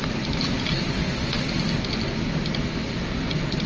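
Scattered light clicks of a computer mouse and keyboard, a few irregular clicks over a low steady hum.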